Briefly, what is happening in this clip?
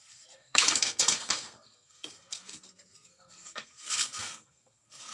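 Knife blade scraping and shaving a bamboo strip.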